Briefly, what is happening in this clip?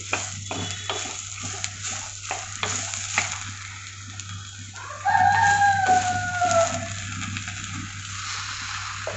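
Brinjal, onion and green chillies sizzling in oil in an earthen curry pot (chatti), stirred with a wooden spatula that scrapes against the pot.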